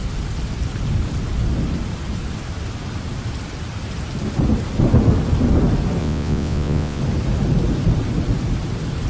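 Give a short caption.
Thunderstorm recording: steady rain with rolling thunder.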